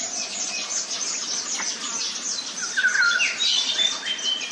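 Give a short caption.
Several forest birds chirping and calling at once, a dense chorus of short high notes.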